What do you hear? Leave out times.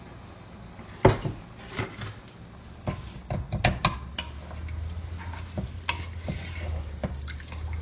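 Wooden spoon stirring stock and rice in an aluminium pot, liquid sloshing, with sharp knocks of the spoon against the pot several times.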